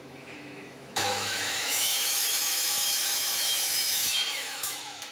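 Compound miter saw starting suddenly and crosscutting a wooden strip for about three seconds, then the blade spinning down with a falling whine after the trigger is released.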